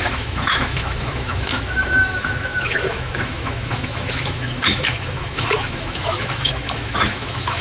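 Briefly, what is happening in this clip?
Water splashing and sloshing in short, irregular bursts as a person wades through knee-deep water and pulls leafy branches out of it.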